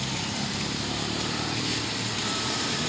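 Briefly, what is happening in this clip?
Road traffic: cars and motorbikes driving past with engines running.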